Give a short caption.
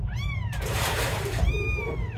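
Young kittens mewing over and over: many short, high-pitched calls that rise and fall, sometimes overlapping. Several bursts of hiss break in between them, and there is one sharp knock late on.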